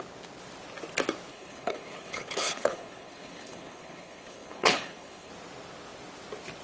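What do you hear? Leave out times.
Blocks of handmade soap being handled in a clear acrylic soap-cutting guide: a scatter of light knocks and clatters as the soap is set down and pushed against the acrylic.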